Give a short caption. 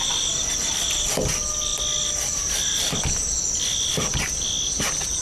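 A knife knocking on a wooden chopping board in irregular strokes as frozen beef is cut into thin slices.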